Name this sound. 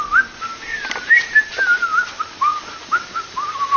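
whistling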